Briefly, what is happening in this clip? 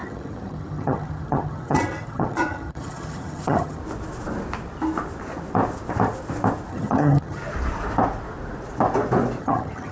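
Kitchen knife chopping on a cutting board.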